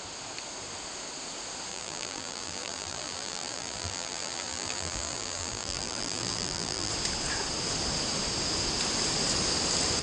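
Fast, swollen river water rushing, with whitewater rapids ahead, growing steadily louder as the canoe nears them.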